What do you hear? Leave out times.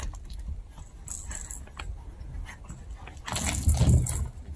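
Two Chihuahua puppies playing with plush, rope and rubber toys: scattered small clicks, rattles and rustles as the toys are mouthed and tugged.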